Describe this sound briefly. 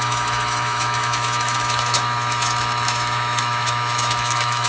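Storz & Bickel Volcano vaporizer's air pump running with a steady hum, blowing heated air through the solid valve to inflate a balloon bag.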